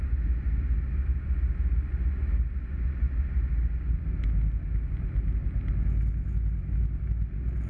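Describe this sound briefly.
Light single-engine propeller plane's engine and propeller droning steadily, heard from inside the cockpit on the approach to landing.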